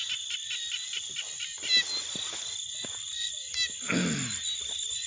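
Night insects calling: a steady high-pitched ringing with a quick rhythmic chirping, over footsteps swishing through grass. About three and a half seconds in comes one short, low, croak-like call that falls in pitch.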